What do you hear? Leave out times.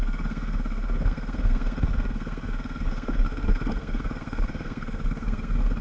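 Dirt bike engine running steadily at low speed, heard close from a helmet-mounted camera, with a heavy low rumble and a few knocks from the bumpy track.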